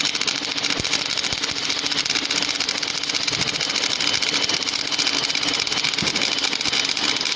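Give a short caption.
Automatic MIG welding machine's arc crackling steadily as the torch welds a nipple onto the pipe.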